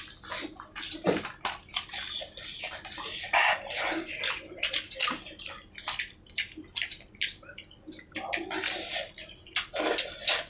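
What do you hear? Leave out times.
Close-up wet eating sounds of fish in gravy with rice.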